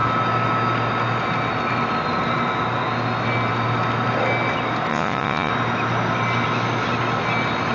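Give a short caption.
An HO scale model freight train rolling past: a steady rumble and whir of the cars' wheels running on the track, with a low steady hum underneath.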